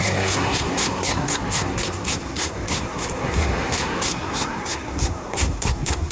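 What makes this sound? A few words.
fish scaling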